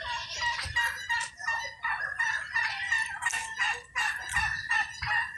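Farmyard poultry calling: a busy, continuous chorus of many short clucks and chirps, with one sharp click about three and a half seconds in.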